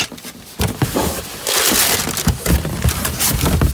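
Crumpled brown packing paper rustling and crinkling as hands dig through a cardboard box, with a few dull knocks of items and cardboard being handled. The rustling gets louder and denser a little under halfway through.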